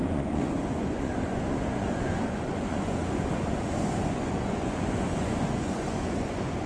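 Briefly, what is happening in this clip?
A Hokuriku Shinkansen train passing.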